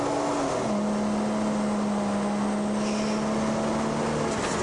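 Toyota Supra engine in a VAZ-2104 (Lada) hatchback running under way, heard from inside the cabin. Its note climbs slightly, drops in pitch about a second in, then holds a steady drone.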